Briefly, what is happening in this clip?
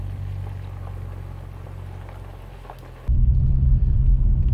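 A Subaru Outback's engine running as the car drives away up a wet gravel track, a steady low hum over a hiss that fades as it recedes.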